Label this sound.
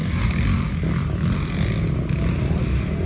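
motorcycle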